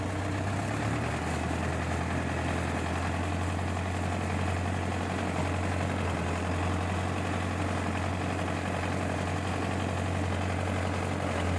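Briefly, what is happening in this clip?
Farm tractor's diesel engine running steadily, heard from the driver's seat as a strong, deep, unbroken hum.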